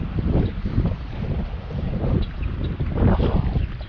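Wind buffeting the camera microphone: a low, uneven rumble that swells in gusts, strongest about three seconds in.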